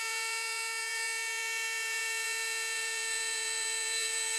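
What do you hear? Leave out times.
Dremel rotary tool in a drill-press stand running at high speed with a steady high-pitched whine. Its pitch sags briefly several times as the tiny bit plunges through the copper-clad circuit board to drill component holes.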